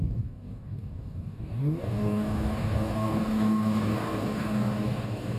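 Kawasaki 750SS jet boat engine revving up quickly about one and a half seconds in, then holding a steady high pitch at speed. Wind and water noise comes before it.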